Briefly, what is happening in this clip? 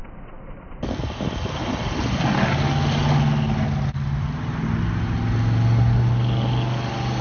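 1972 Chevy K20 plow truck's 350 small-block V8 running as the truck pushes snow with its plow and drives up close.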